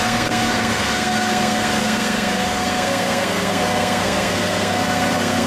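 Steady hum of a 2014 Cadillac XTS just switched on with its push-button start: the engine idling and the climate fan running, with one small click about half a second in.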